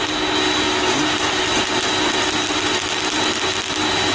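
VEVOR cold spark machine running and shooting a fountain of sparks: a steady high whine from its blower over an even rushing hiss.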